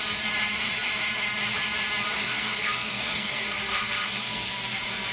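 Die grinder running steadily at high speed with its bit grinding the aluminium of an LS cylinder head's exhaust port around the valve seat, feathering the port in.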